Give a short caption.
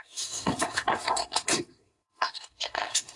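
Large hardcover picture book being opened and its pages flipped.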